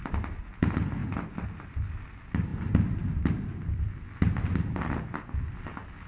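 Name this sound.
fireworks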